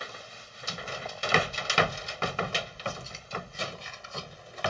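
An animal's claws scrabbling on a screen door's mesh as it climbs, a run of irregular scratches and rattling clicks.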